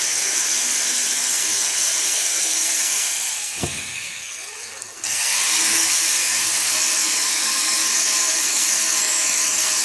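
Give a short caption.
Angle grinder grinding the teeth of a differential pinion gear being restored: a steady high motor whine over a grinding hiss.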